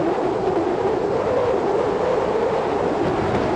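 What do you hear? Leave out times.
Wind on the microphone and a Honda automatic scooter running at road speed.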